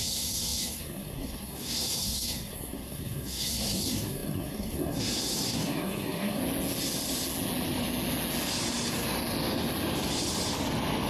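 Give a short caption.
JR West 207 series electric train pulling out, its wheels rumbling on the rails.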